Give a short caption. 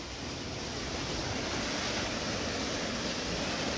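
A flooded mountain stream in spate.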